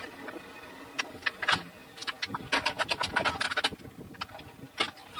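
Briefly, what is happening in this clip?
A car tyre rolls over plastic cups filled with slime and crushes them.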